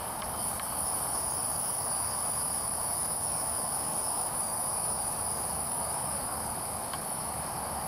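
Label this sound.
insects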